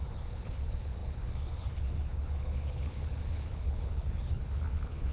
衛武營都會公園, Kaohsiung City - Walk in the park
Walk in the park, Traffic noise is very noticeable Park
Kaohsiung City, Taiwan, 15 May 2014, ~16:00